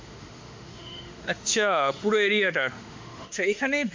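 A loud person's voice calling out with a fast-wavering pitch for about a second, about two seconds in, followed by talking near the end.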